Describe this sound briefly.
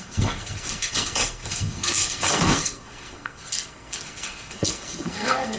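A Yorkshire terrier puppy playing on a tile floor: scattered clicks and scrapes of claws and toys, with short high dog yips here and there.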